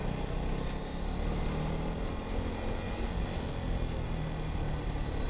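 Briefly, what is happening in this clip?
KTM Duke 250 motorcycle's single-cylinder engine running steadily under way, with continuous wind and road noise over the microphone.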